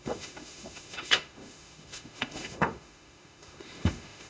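A sheet of clear planner stamps being handled and turned over: a few short plastic rustles and taps, the loudest about a second in.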